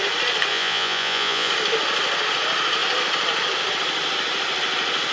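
Steady outdoor background noise with a constant high drone and no distinct calls, knocks or other events.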